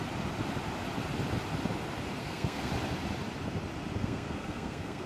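Sea surf breaking and washing up a sandy beach, a steady rush with a wave's hiss swelling about halfway through, with wind buffeting the microphone.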